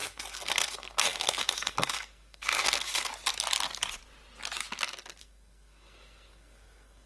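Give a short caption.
Baking paper crinkling and rustling in loud, crackly bursts as a large knife is pressed down through a chilled layered slice on a wooden board, with a soft knock of the blade on the board.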